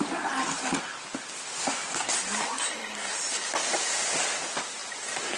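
Cardboard box and plastic packaging of a model locomotive being handled: scattered clicks, crinkles and light knocks.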